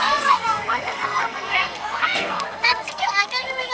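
Several children's voices shouting and calling out over one another in quick, short bursts, as young players call to each other during a youth football match.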